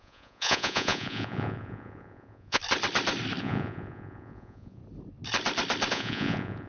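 Automatic gunfire: three short bursts of about half a dozen rapid shots each, a couple of seconds apart, each followed by a rumbling echo.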